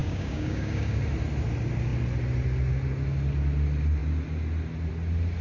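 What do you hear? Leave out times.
Motor traffic.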